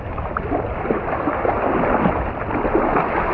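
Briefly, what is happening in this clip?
Fast, shallow river water rushing and splashing right beside a camera held at the surface.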